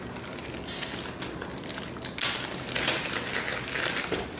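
Thin clear plastic packaging bag crinkling and rustling as it is pulled open by hand and a cable is taken out, with irregular sharp crackles, the sharpest about two and a half seconds in.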